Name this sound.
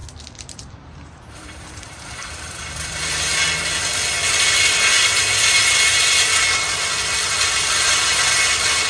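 power saw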